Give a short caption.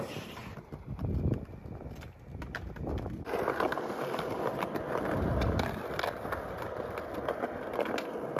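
Skateboard wheels rolling over concrete slabs, with sharp clacks as the board is popped and lands during flatground flip tricks.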